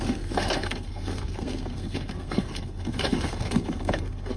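Rummaging through gear piled on a car's back seat: rustling and light knocks of items being moved about, over the steady low hum of the car.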